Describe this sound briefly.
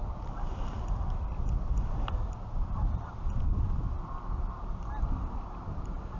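Close handling noise while a hooked trout is played on a spinning reel.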